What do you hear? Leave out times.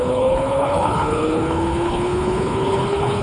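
Motorcycle engine under hard acceleration on a racetrack, its note climbing and dropping suddenly at each upshift.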